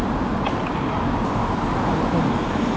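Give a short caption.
Steady street traffic noise: a continuous rumble of passing road vehicles.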